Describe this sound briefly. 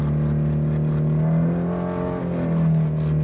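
Mazda Miata's four-cylinder engine running and revving.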